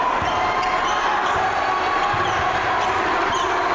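Basketball dribbled on a hardwood gym floor, thudding at irregular intervals, over steady crowd noise in a large gym.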